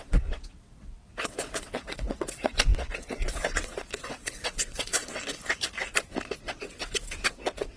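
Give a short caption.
Close-miked eating of a whole roast chicken: chewing, biting and tearing the meat apart, heard as dense, irregular wet clicks and crackles with a few dull thumps.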